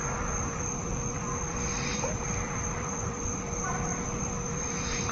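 Insects trilling steadily at a high pitch, with a short, softer buzz repeating about every three seconds. A faint low rumble runs underneath.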